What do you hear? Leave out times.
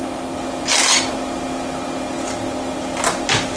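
Macintosh Plus with its hard disk.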